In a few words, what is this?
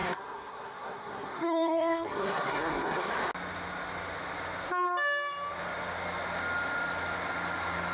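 train horn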